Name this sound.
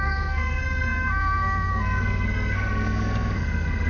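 siren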